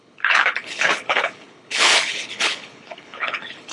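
Cardboard crayon boxes handled in the hands: a run of short, irregular rustles and scrapes starting about half a second in.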